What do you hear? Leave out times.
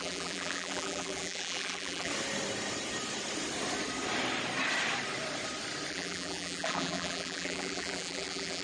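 Steady mechanical running noise with faint steady tones, broken by four short loud bursts of hiss-like noise.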